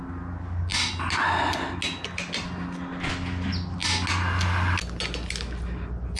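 Click-type torque wrench tightening flywheel bolts, breaking over with a sharp click three times (about a second in, at four seconds and near the end) as each bolt reaches the 40 ft-lb setting, with lighter clicks of the wrench and socket between.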